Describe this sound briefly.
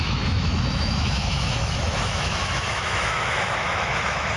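Boeing 747-400's four jet engines running loudly as the airliner rolls out along the runway after touchdown.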